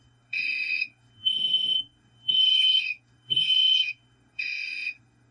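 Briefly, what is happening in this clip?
A Gentex Commander 3 fire alarm horn and a First Alert smoke alarm sounding together, each in repeating groups of three beeps: the horn a buzzy beep.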